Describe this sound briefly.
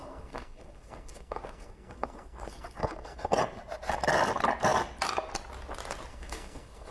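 Close-miked eating sounds of a person chewing, with many short mouth clicks and smacks.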